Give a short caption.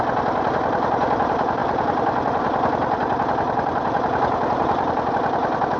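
Small river motorboat's engine running steadily under way, a fast even clatter, with water and wind noise underneath.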